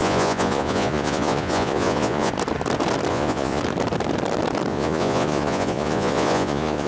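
Steady wind noise buffeting the microphone, mixed with the rumble of a passing diesel freight train.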